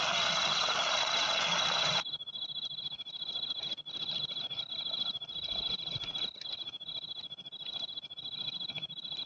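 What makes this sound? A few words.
frying pan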